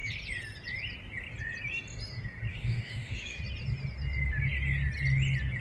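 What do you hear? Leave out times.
A dense chorus of small songbirds chirping and trilling over one another.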